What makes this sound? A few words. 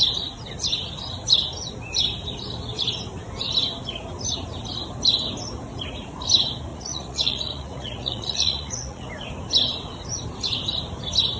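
bird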